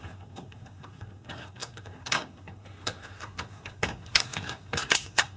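Plastic clicks, knocks and rattles of a CD changer's plastic laser drive assembly being worked loose from its retaining clips by hand. The clicks come irregularly, sparse at first and then quicker and louder in the second half.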